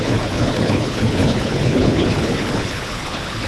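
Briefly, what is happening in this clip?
Steady rain with rolling thunder.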